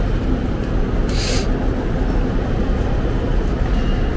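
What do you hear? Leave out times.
Steady low rumble of a moving vehicle.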